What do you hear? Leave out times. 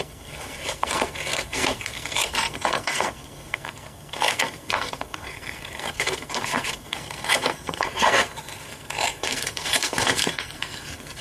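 Small craft scissors snipping through a sheet of printed paper: runs of quick, short snips in bursts, with brief pauses and the rustle of paper as the sheet is turned.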